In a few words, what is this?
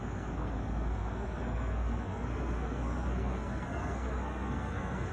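traffic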